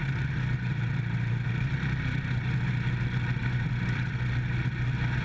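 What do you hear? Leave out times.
Microstock dirt-track race car's engine running loudly at a nearly steady pitch, heard from inside the car's cockpit.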